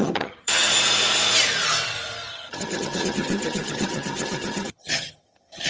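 A run of workshop sounds. First a few short strokes of a hand tool scraping along a wooden board. Then a power tool runs loudly and winds down, falling in pitch. About two and a half seconds in, a sewing machine starts stitching in a fast, even rhythm for about two seconds.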